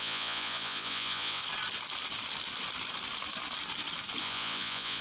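Paintball markers firing in a rapid, continuous crackle of many shots.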